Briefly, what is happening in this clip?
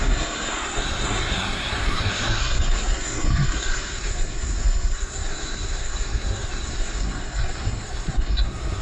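HK450 electric RC helicopter in flight, its motor and rotor whining steadily, the pitch sliding up and down as it swings past. Wind rumbles on the microphone underneath.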